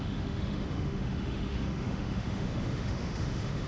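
Steady low rumble of outdoor street and traffic noise, with a few faint high chirps in the first couple of seconds.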